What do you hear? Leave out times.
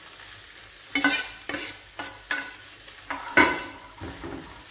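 Ground chicken and onion sizzling in a nonstick frying pan, stirred with a spatula that scrapes and knocks against the pan at irregular intervals.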